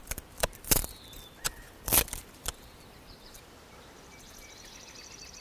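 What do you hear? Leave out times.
Knife prying splinters of resinous ponderosa pine fatwood off a stump.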